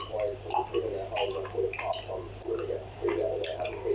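Close-miked gum chewing: irregular wet, sticky clicks and smacks from the mouth working a piece of gum, several a second, with faint TV football commentary murmuring underneath.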